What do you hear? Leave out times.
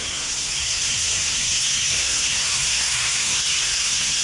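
Compressed-air paint spray gun hissing steadily as it sprays primer onto a car body, the hiss easing slightly a few times.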